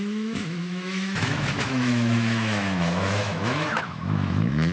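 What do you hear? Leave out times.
Rally car engine revved hard, its pitch climbing and dropping back again and again as it shifts gear and lifts off for the corners.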